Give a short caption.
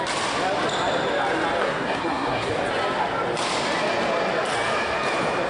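Badminton hall ambience: rackets sharply striking shuttlecocks on several courts, with players' voices calling out, echoing in a large hall.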